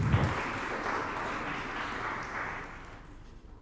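Audience applauding: fairly quiet, even clapping that dies away about three and a half seconds in.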